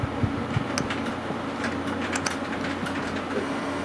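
Irregular clicks of computer keys and trackball buttons being pressed, some in quick little clusters, over a steady low hum.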